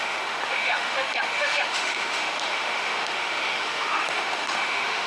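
Futsal ball being kicked on artificial turf: sharp strikes about a second in and twice close together near the end, with short shouts from players over a steady background noise.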